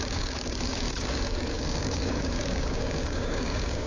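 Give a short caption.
Mountain bike riding down a trail: a steady rush of tyres and wind, with a constant fine rattle from the bike.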